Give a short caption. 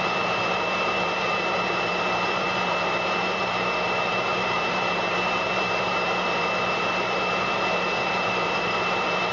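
Stain-removal spotting machine running with a steady drone, a constant high whine over a low hum, while a stain is worked out of a white sweatshirt.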